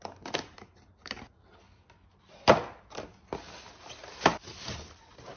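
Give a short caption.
Cardboard box and plastic packaging being opened and handled during a coffee-machine unboxing.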